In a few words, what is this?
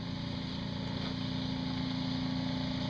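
churning water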